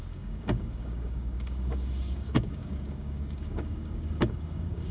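Steady low rumble of a car driving, heard inside the cabin, with four irregularly spaced sharp knocks.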